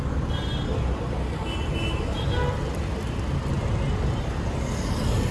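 Road traffic noise: a steady, loud low rumble of vehicles, with a few faint short high-pitched tones here and there.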